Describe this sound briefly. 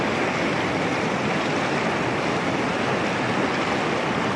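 Steady rushing of a river flowing over rocks, a constant hiss without rhythm.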